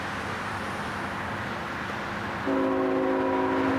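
Approaching freight train's rumble, then about two and a half seconds in the lead locomotive's horn starts: a sustained chord of several notes, louder than the rumble. It sounds as a warning with people standing on the track ahead.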